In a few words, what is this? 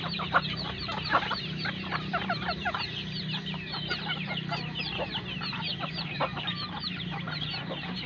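chickens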